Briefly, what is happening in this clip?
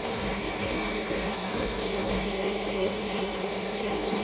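Homemade bottle vacuum cleaner's 775 DC motor running steadily, a motor whine over rushing air as it sucks up loose grain.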